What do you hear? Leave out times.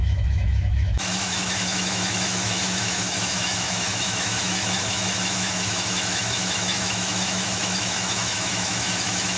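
A 1964 Pontiac GTO's 389 V8 warming up after a cold start.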